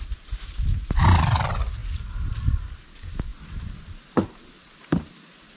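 A horse neighs once, about a second in: one short call that falls in pitch. Later come two sharp knocks, a horse's hooves striking a wooden pallet.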